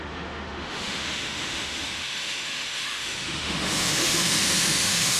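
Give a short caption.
Steam locomotive 477.043 'Papoušek', a ČSD class 477.0 tank engine, pulling away.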